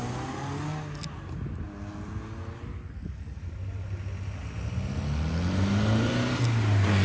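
Two cars pulling away in turn. First a 2005 Mini Cooper S with its supercharged four-cylinder accelerates away, its engine note rising. Then an old Land Rover Series revs up and drives off close by, louder, its note climbing to a peak near the end and then falling.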